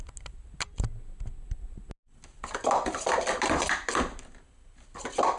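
Speed Stacks sport-stacking cups being stacked and unstacked at speed: rapid clattering of hard plastic cups on the mat. It comes in two runs of about two seconds each, with a brief pause between.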